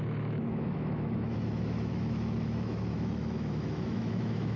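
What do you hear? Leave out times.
A light high-wing plane's engine and propeller running steadily, heard inside the cabin: several steady low tones under a wide hiss.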